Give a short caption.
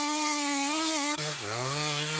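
Two-stroke chainsaw cutting through a fallen oak trunk, its engine pitch repeatedly dropping and rising as the chain bites into the wood.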